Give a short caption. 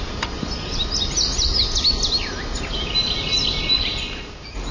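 Several songbirds sing and chirp, in quick repeated phrases, with short pauses between them.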